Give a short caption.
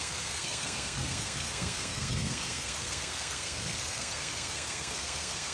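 Heavy rain falling steadily on pavement and foliage.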